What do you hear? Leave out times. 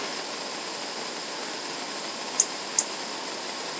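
Steady outdoor background hiss.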